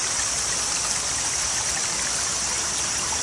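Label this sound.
drink can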